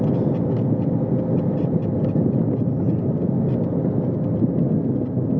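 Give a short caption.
Suzuki Bolan van's engine running with road noise as it drives downhill, steady throughout, with many small rattles and clicks.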